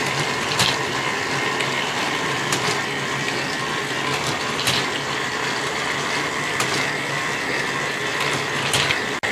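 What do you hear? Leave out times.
K'NEX plastic machine driven by a single electric motor, running: a steady whirr and rattle of plastic gears and rods.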